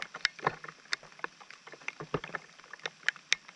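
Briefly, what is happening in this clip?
Rain falling on wet paving, with many irregular sharp taps of drops striking close by.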